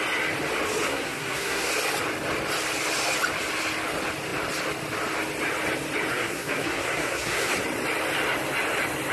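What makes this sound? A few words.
hand dryer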